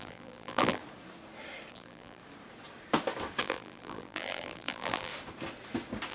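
Scattered knocks, clunks and rattles of things being handled, with one loud thump about half a second in and a quick run of clatter about three seconds in.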